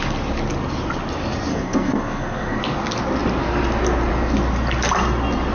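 Wet squelching and small squishes as a gloved hand kneads marinated raw chicken pieces in a glass bowl, with scattered short wet clicks; the loudest comes about four and a half seconds in.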